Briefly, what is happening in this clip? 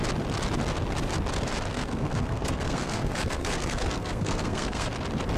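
Freight wagons rushing past at close range: a continuous rumble and rattle of wheels on rail, broken by many short sharp clacks, with heavy wind buffeting the microphone.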